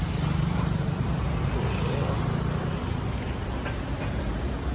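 Roadside traffic: motor scooter engines passing close in the first couple of seconds, over steady road noise from passing cars.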